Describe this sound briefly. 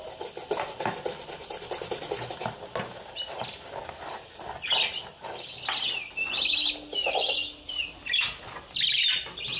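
Budgerigars chirping and chattering in short, repeated calls, with scattered sharp clicks and knocks throughout.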